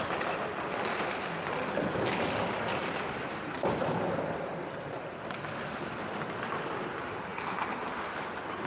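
Busy indoor ice-rink din: a steady echoing rumble with skates on the ice and sharp clacks of hockey sticks and pucks, the loudest about three and a half seconds in.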